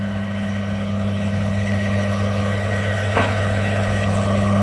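Bathroom extractor fan running with a steady electrical hum that grows slightly louder, with one faint knock about three and a half seconds in.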